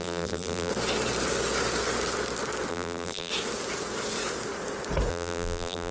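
Steady outdoor ambience, a low even hiss and hum, with a low thump about five seconds in.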